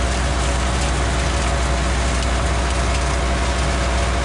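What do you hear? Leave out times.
Combine harvester running steadily at close range, a loud, even engine-and-machinery drone with a deep rumble underneath.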